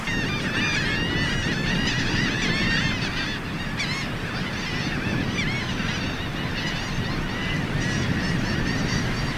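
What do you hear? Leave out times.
A large flock of ruddy turnstones and red knots calling all at once.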